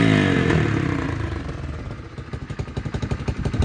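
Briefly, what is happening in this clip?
Yamaha TT-R125's air-cooled four-stroke single-cylinder engine warming up.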